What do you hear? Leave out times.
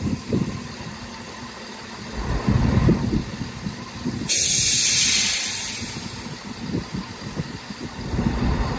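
ScotRail Class 170 Turbostar diesel multiple unit standing at the platform with its underfloor diesel engines running, a low rumble that swells and fades several times.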